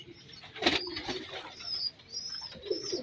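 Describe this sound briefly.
Loft of Satinette pigeons.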